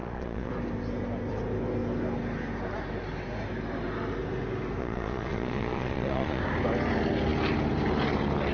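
Boeing P-26 Peashooter's 600-horsepower nine-cylinder radial engine droning as the aircraft flies a display pass, growing louder from about halfway through as it comes closer.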